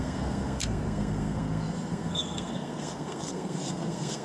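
Daiwa Ballistic 2500 spinning reel: its bail snaps shut with one sharp click about a second in, then the reel is wound in a jig retrieve with faint ticking. A short high chirp comes midway.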